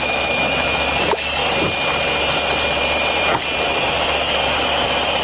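Steady machine drone: a continuous low hum with a thin high whine held over it, from a running motor or engine.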